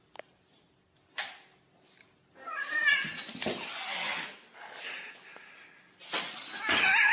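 Cat giving angry cries while squaring off with a puppy: a drawn-out cry near the middle and a wavering, high cry near the end, after a nearly silent start broken by a click.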